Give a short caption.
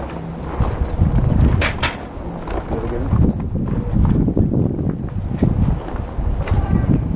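Scattered knocks and clanks from hands and a metal bar working at a jacked-up boat trailer, over a steady low rumble of wind on the microphone.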